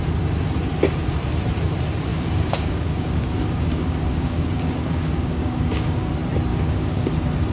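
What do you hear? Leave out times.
Crane's engine running steadily as the boom lifts a rigged limb away, a low drone with a held hum, broken by a few faint knocks.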